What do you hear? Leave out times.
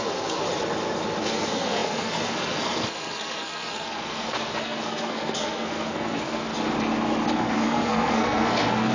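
Inside a Scania CN94UA OmniCity articulated city bus: a steady engine and cabin drone.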